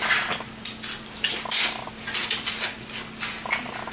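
Close, wet mouth sounds of eating a seafood boil by hand: a run of short, sharp chewing smacks and clicks, the loudest a little under two seconds in.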